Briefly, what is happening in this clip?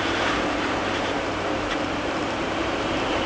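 Steady room hum and hiss, as of a ventilation fan.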